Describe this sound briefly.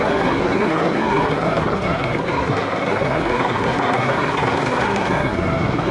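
An engine running steadily at idle, even and unbroken throughout.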